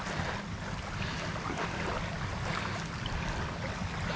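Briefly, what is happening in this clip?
Steady wind on the microphone over water lapping against a boat, with faint small splashes.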